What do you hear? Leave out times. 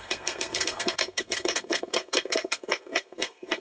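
Kitchen knife slicing garlic cloves on a wooden cutting board.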